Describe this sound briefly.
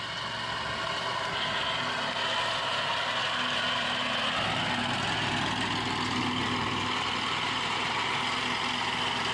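Hysoon 380 mini loader's engine and front-mounted mulching mower deck running as it cuts tall grass.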